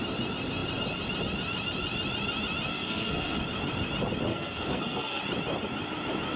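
Class 350 Desiro electric multiple unit pulling out and passing close by, a steady high electric whine from its traction equipment over the rumble of its wheels, the whine fading near the end as it draws away. Gusty wind buffets the microphone.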